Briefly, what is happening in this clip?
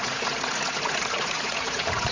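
Steady trickle of water in a small irrigation ditch, an even running hiss, with a thin high tone that stops and starts and a couple of faint knocks.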